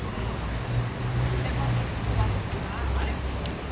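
An egg cracked with one sharp tap on the rim of a small plastic cup, followed by a few faint clicks as the shell is pulled apart, over a steady low rumble.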